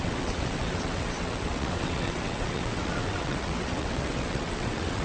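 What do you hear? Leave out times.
Steady, even rushing hiss from the GoPro's poor audio track, with nothing clear heard over it.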